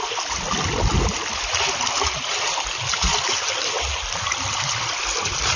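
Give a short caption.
Shallow water sloshing and splashing around wading feet and a mesh net bag of rohu dragged through it, uneven with each step.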